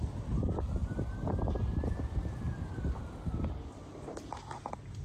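Distant emergency-vehicle siren wailing, one slow rise and fall in pitch, over a low rumble with scattered knocks.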